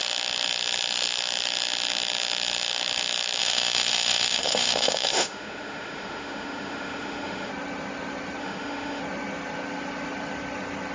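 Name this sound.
TIG welder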